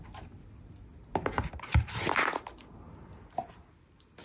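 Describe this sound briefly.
A cardboard tarot card box and its cards being handled: short bursts of scraping, rustling and clicks.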